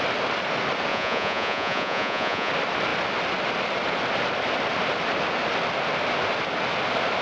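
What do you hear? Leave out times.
Su-Uchkhan waterfall pouring into its rock pool: a constant, even rush of falling water.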